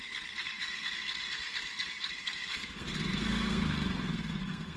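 Predator 420cc single-cylinder engine being turned over by its electric starter, a steady pulsing whir. About three seconds in the engine fires and runs up with a rise and fall in pitch, then fades away.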